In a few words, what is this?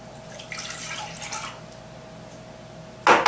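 pouring milk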